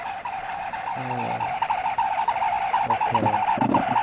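A small electric motor starts and runs at a steady high pitch. From about two seconds in, a fast, uneven chatter rides on it.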